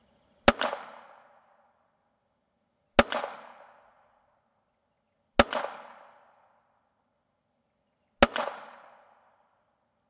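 Four single shots from an ISSC M22 .22-calibre semi-automatic pistol, fired slowly about two and a half seconds apart, each sharp crack followed by an echo that fades over about a second.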